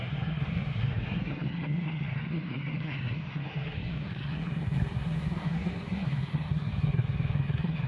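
An engine running steadily close by, with a fast, even pulsing, and faint voices in the background.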